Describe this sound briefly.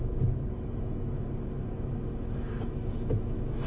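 Kia Stonic's engine idling steadily, heard inside the cabin, with light clicks and knocks as the five-speed manual gear lever is moved through its gates.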